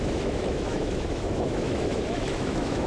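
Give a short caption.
Strong wind buffeting the camera's microphone over water rushing past the hull of a Catalina Capri 22 sailboat heeled under sail. A steady, heavy rush, mostly low-pitched, with no let-up.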